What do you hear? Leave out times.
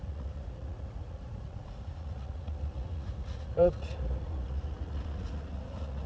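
Gloves and padded elbow guards being pulled on and fastened: light rustling with a few small clicks, over a steady low rumble.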